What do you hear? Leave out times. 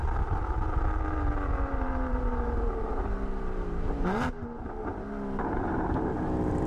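Porsche 981's flat-six engine heard through a Soul Performance valved exhaust, its pitch rising and falling again and again as the car accelerates and backs off through a run of bends.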